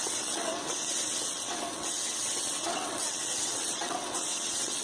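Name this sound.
filling machine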